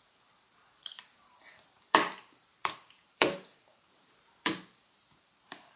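Stainless steel chopsticks clicking against each other and against a plastic plate: about six sharp clicks spread over several seconds, the loudest about two and three and a half seconds in.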